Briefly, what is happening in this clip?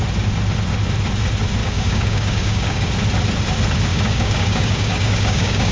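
New Holland TX62 combine harvester running steadily as it cuts and threshes a crop of field beans, a constant engine hum over machinery noise.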